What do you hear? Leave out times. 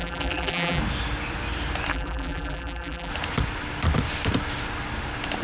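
Scattered clicks of a computer mouse and keyboard.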